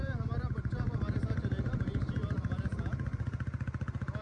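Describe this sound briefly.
Heavy wind rumble on the microphone while riding pillion on a moving motorcycle, with the bike's running underneath.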